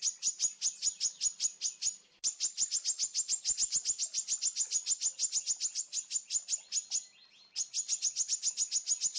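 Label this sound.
sunbird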